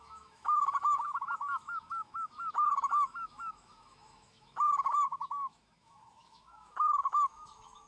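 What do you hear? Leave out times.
Zebra dove (perkutut) cooing.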